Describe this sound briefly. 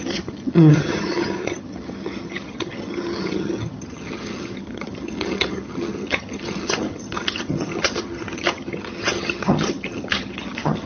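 Close-miked chewing of crispy fried chicken: crunching of the breaded skin and wet mouth clicks.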